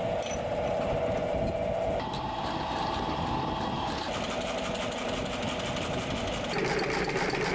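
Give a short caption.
Belt-driven brush tufting machine running, its head clattering in a fast, even rhythm as it punches bristle tufts into a plastic brush block.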